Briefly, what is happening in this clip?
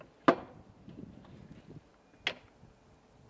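Ishikawa-type stirring mortar grinder running through an operating test.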